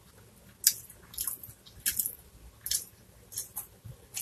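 A mouthful of pizza being chewed close to the microphone, with a series of short, wet mouth smacks and clicks about every half second, the loudest about a second in.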